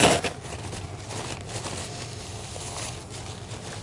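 Paper towel torn from a roll with a short rustle, then faint paper rubbing and rustling as ECG gel is wiped off the skin.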